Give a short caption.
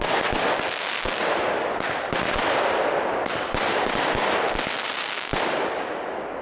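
Consumer fireworks batteries (compound cakes) firing a continuous barrage: sharp bangs in quick succession over a steady rushing noise.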